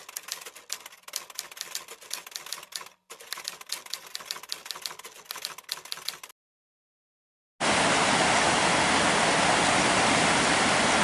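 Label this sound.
river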